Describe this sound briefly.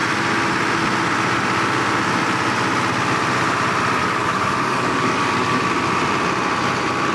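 Zetor Proxima tractor's diesel engine running under load, mixed with the clatter and whoosh of a Mengele manure spreader's beaters throwing out manure.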